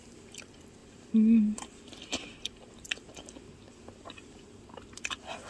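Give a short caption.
A person chewing a mouthful of creamy rosé spaghetti close to the microphone: soft wet mouth sounds and scattered small clicks.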